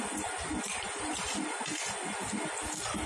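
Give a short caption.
Close-up eating sounds of rice with mashed pumpkin being eaten by hand.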